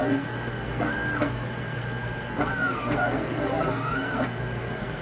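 3D printer's stepper motors whining as the print head travels: the pitch holds steady on longer moves and dips and rises in quick arcs on shorter back-and-forth moves around the middle, over a steady low hum.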